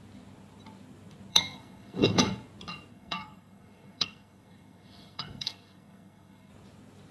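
A metal spoon clinking against a glass bowl while scooping out sauce: a run of about eight sharp clinks with short ringing, from a little over a second in to about five and a half seconds in.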